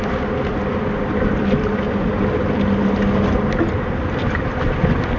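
Wind buffeting the microphone over water lapping against a small fishing boat, with a low steady motor hum that fades out a little over halfway through.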